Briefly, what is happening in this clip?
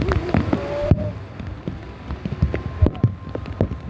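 Heavy rain, with drops landing close to the microphone as dense, irregular sharp taps and a few louder single hits.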